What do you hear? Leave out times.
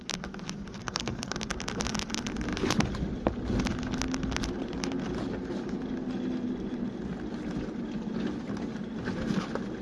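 Off-road vehicle crawling down a loose gravel and stone track: the engine runs steadily at low revs while the tyres crunch over loose stones, with frequent sharp knocks and clicks as stones strike and the vehicle jolts.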